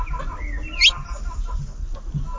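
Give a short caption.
Newly hatched chick peeping.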